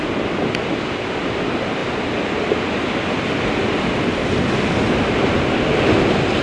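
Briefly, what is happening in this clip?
Sea surf washing on a rocky shore.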